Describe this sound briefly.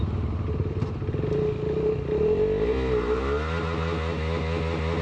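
KTM Duke 390's single-cylinder engine held at high revs through a burnout.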